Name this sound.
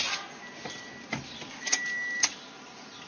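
car chime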